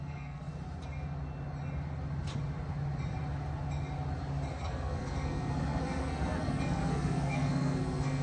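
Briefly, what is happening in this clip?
Chicago Metra commuter train approaching.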